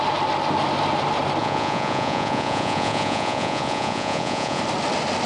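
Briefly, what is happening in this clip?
Silage baling machine running with a steady mechanical hum while chopped silage is shovelled onto its feed conveyor.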